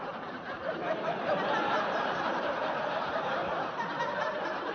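Sitcom studio audience laughing together, swelling about two seconds in and holding.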